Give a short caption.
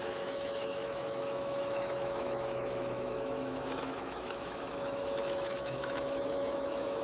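Dyson DC14 upright vacuum cleaner running steadily with a high motor whine, its level swelling and easing gently as it is worked over the carpet.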